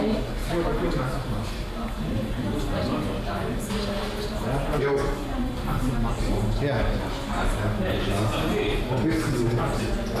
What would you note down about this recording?
atmosphere in a local telephon shop - talks and mobile sounds plus clicks on computer keyboards, soundmap nrw - social ambiences - sound in public spaces - in & outdoor nearfield recordings